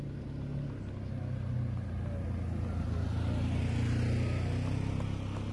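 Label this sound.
vehicle engine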